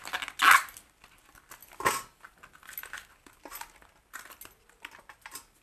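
Banana flower being peeled and picked apart by hand: bracts crinkling and tearing and florets pulled off, in irregular rustles with two louder tears about a second and two seconds in.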